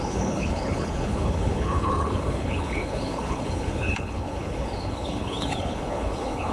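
Birds calling here and there in short chirps over a steady low rumble, with one sharp click a little past halfway.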